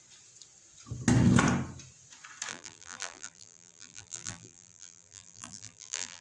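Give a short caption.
Plastic clicks and taps of a modular electrical switch being handled and pressed into its place on a switch board.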